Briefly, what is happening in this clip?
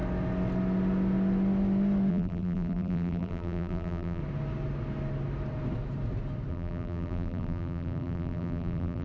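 In-cabin sound of a VW Golf 7.5 GTI TCR: its turbocharged four-cylinder engine running over steady road and tyre rumble.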